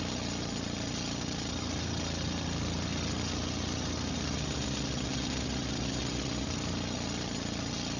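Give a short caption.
A drill running continuously without stopping: a steady low mechanical drone with a noisy hiss above it.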